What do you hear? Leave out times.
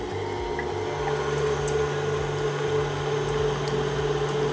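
Stand mixer with a whisk attachment running steadily at medium speed with an even hum, beating egg whites in the early stage where they are only just turning frothy.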